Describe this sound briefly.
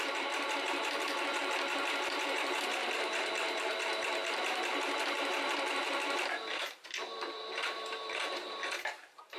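Small electric sewing machine stitching fabric, a fast, even run of needle strokes over a thin steady motor whine.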